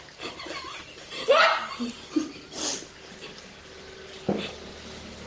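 Women laughing and giggling while eating pani puri, with a short noisy sound about halfway and a sharp knock a little later.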